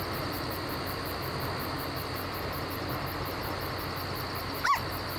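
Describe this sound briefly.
Steady running noise of a car being driven.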